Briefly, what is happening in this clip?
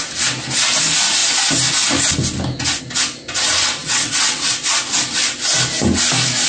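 Rapid back-and-forth rubbing strokes of a brush over a dark metal baking tray as it is greased with fat.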